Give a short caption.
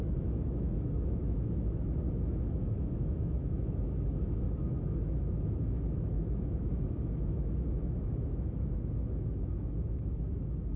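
Cabin roar of an Airbus A319's landing rollout.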